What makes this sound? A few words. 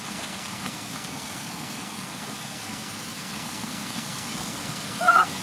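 monkey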